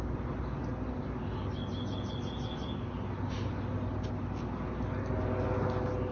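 Outdoor background: a steady low rumble like distant traffic, with faint high chirping trills about one and a half seconds in and again near the end.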